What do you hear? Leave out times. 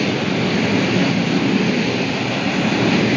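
Freight train's open wagons rolling past close by: a steady noise of steel wheels running on rail, with small swells and no breaks.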